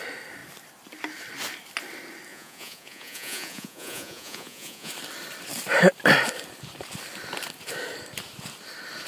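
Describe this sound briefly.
Footsteps on dry fallen leaves and twigs, irregular steps.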